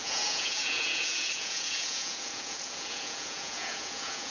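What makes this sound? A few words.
CNC lathe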